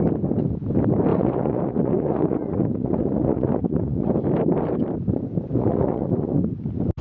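Wind buffeting the microphone: a heavy, fluctuating low rumble, broken by a brief dropout near the end.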